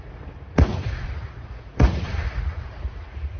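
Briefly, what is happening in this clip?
Aerial firework shells bursting overhead.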